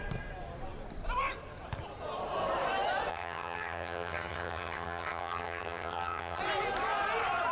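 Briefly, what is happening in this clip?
Shouting voices of a small football crowd and players at an outdoor ground.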